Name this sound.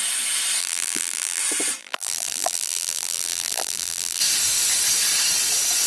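heat gun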